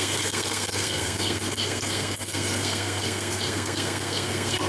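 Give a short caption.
Breaded bhetki fish fillets deep-frying in hot oil: a steady sizzle with scattered small crackles and pops.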